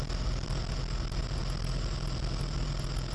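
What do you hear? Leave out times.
Harley-Davidson Road King's V-twin engine running steadily at highway cruising speed, heard on board the bike.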